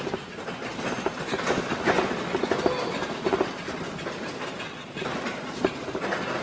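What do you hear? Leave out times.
A large wooden sleigh dragged across a hard floor by rope, making a continuous rolling rattle with irregular knocks.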